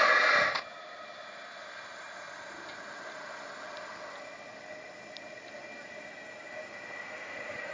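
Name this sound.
steam locomotive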